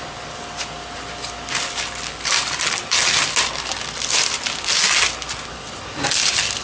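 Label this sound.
plastic wrap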